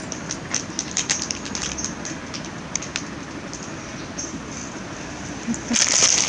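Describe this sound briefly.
Clear plastic saree wrappers crinkling as the packets are handled and shifted, in short bursts.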